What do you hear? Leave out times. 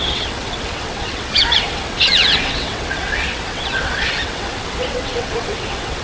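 Birds calling.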